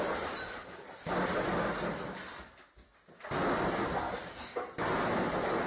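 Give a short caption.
A CRT computer monitor being smashed.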